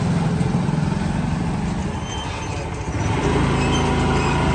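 Vehicle engine running with a steady low hum, growing louder and fuller about three seconds in.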